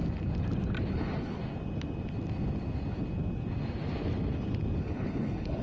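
Wind buffeting the microphone on a moving chairlift, a steady low rushing noise. There are two sharp clicks, one about a second in and one about two seconds in.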